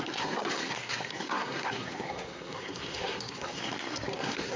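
Hooked fish splashing and thrashing at the water surface as it is played in close, with irregular sharp splashes strongest in the first couple of seconds, then lapping water as a landing net is brought in.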